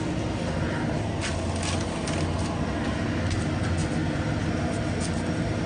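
Soft scattered rustles and light clicks of gloved hands handling cooked rice and a sheet of seaweed, over a steady low background hum.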